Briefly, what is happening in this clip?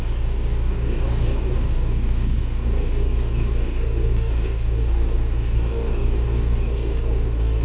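Light aircraft's piston engine running steadily at run-up power, about 1700 rpm, heard inside the cockpit during the pre-takeoff engine check.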